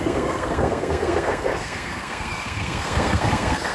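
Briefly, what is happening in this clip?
Road and wind noise of a vehicle moving at speed.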